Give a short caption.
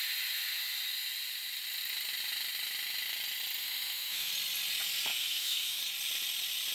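Snap-on pneumatic vacuum brake bleeder hissing as compressed air runs through it, drawing brake fluid and air out of a rear Brembo caliper's bleed valve. A few clicks and a short burst of air come first.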